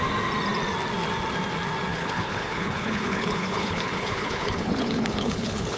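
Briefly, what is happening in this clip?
Sped-up, high-pitched audio from an electric-bike ride.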